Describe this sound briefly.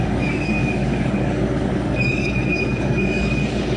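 Pet biscuit making machine running.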